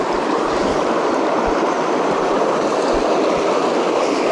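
Shallow, stony river running over rocks: a steady, even rush of flowing water.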